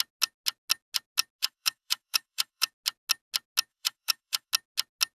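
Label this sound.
ticking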